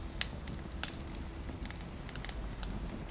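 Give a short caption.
Campfire crackling: irregular sharp pops and snaps over a low rumble.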